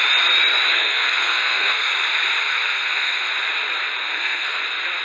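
Steady shortwave static hiss from the Eton Grundig Edition Mini portable radio's speaker during a band scan, with a faint rising whistle in the first second or so.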